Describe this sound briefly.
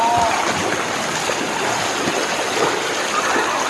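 Floodwater flowing across a paved road and spilling over its edge: a steady rushing wash, with a few faint distant voices.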